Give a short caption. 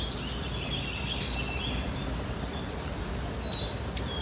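Steady high-pitched drone of insects in the riverside vegetation.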